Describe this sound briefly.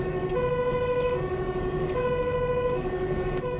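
Fire engine's two-tone siren alternating steadily between a high and a low note, heard from inside the cab over the low rumble of the truck's engine and road noise.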